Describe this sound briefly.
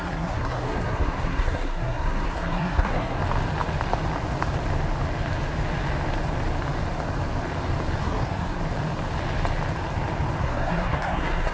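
Wind buffeting the microphone while cycling: a steady low rumble with a fainter hiss above it.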